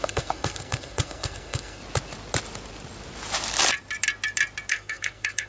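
Foil pouch crinkling while freeze-dried milk is shaken out into a mug of coffee. About four seconds in it gives way to a spoon stirring the coffee, clinking quickly and evenly against the side of the camp mug, about five times a second.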